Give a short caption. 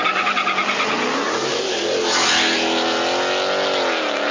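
A Dodge Challenger and a Ford Mustang launching side by side in a drag race: engines running high.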